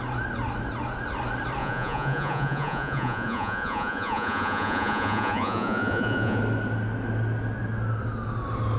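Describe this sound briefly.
City street traffic noise.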